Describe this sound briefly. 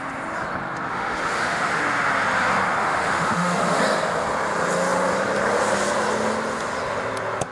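Nissan R32 Skyline driven hard through an autocross course: the engine revs climb and drop again and again as it accelerates and brakes between turns, with a loud rush of tyres sliding on the tarmac that swells and fades.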